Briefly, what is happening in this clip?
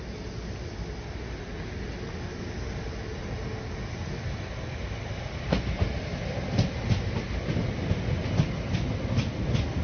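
Southern Class 377 Electrostar electric multiple unit approaching and running past, its low rumble slowly growing louder.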